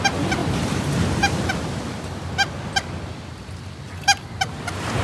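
A pandesal vendor's rubber bulb horn honking in short, high honks at irregular intervals, the call that announces fresh bread for sale. Surf washes softly underneath.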